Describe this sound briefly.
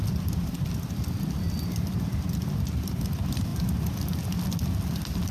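Campfire burning shoes on a shoe rack: many scattered sharp crackles and pops over a steady low rumble.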